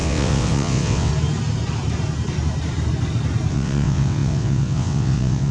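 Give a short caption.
A steady low hum of a running motor.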